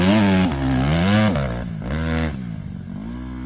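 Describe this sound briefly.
Dirt bike engines revving up and down again and again under hard riding, across several separate clips that change abruptly at the cuts.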